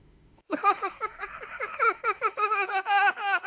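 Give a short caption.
Laughter in two bouts: runs of rapid 'ha' pulses that thin out and slow.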